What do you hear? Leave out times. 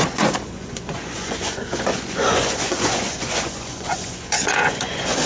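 Kitchen items clinking and knocking as dishes, cans and utensils are handled around a ceramic crock pot.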